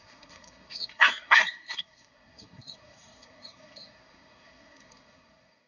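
Goldendoodle puppy yelping twice in quick succession about half a second in, two sharp high cries that fall in pitch, followed by faint small clicks and low background noise.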